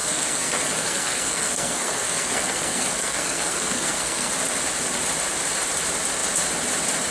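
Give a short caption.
Steady sizzling from a wok of food frying over a wood fire, with scattered small pops and crackles.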